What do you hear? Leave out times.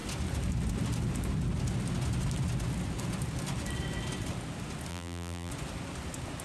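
Steady heavy rain falling on trees and rooftops, an even hiss.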